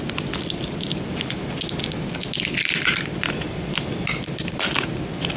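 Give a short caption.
A plastic FoodSaver vacuum bag being peeled off a cured epoxy-fiberglass part, crinkling and tearing away in irregular bursts.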